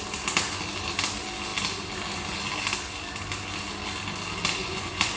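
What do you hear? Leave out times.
Electric arc welding on steel bars: an irregular crackle of the arc with frequent sharp pops.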